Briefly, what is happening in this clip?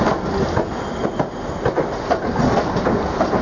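Siemens Class 350 Desiro electric multiple unit running along the platform, its wheels clattering rhythmically over the rail joints.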